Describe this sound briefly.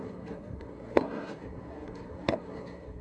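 Tennis ball struck back and forth by rackets in a baseline rally.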